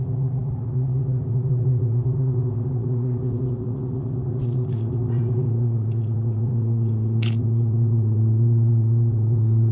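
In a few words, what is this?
drone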